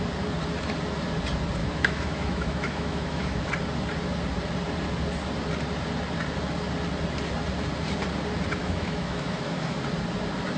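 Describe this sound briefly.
Continuous induction foil sealing machine running: a steady hum of its cooling fan and conveyor, with a few light clicks.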